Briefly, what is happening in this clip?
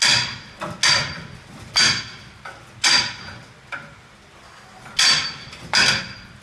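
Hand-held training rings knocking against a steel scaffold pipe as they are hopped along it one at a time.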